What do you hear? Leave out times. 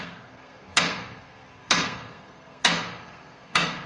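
Heavy hand hammer striking a steel driver tool to drive a cylinder liner into a Nissan UD engine block.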